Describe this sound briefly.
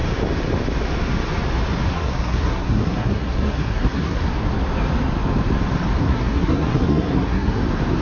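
Car driving, heard inside the cabin: a steady rumble of engine and road noise with wind buffeting, unchanging throughout.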